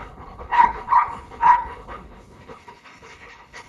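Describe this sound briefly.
Golden retriever panting in short bouts of quick breaths.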